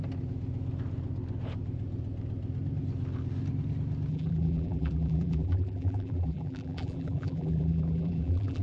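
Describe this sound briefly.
Pickup truck engine running loud, heard from inside the cab as the truck drives off.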